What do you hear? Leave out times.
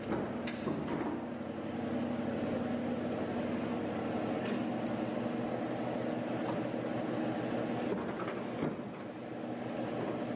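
A loud, steady mechanical drone, with scattered metallic clanks and knocks as an old truck's steel cab door is handled and carried away.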